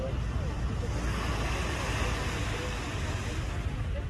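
Steady rushing outdoor noise on a phone microphone at the shore, with a few indistinct voice sounds right at the start.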